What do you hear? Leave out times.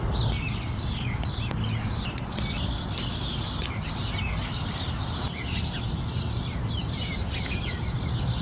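Small songbirds chirping again and again over a steady low rumble of outdoor background noise.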